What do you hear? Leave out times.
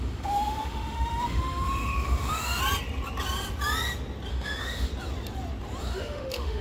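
Electric motor and gear drive of a 1/8-scale YK4082 Pro RC Jeep crawler whining as it drives, the pitch rising and falling again and again with the throttle, over a low steady rumble.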